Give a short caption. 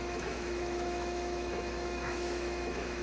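Okamoto ACC-1632DX hydraulic surface grinder running with its table traversing: a steady machine hum with a constant low drone and a steady mid-pitched tone.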